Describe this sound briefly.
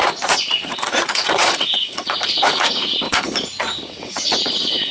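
Rapid, irregular knocking and clattering in clusters.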